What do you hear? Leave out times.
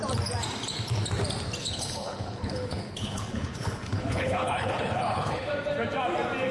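Basketball game sounds in a large indoor hall: a basketball bouncing on the wooden court, short high-pitched sneaker squeaks, and players calling out to each other.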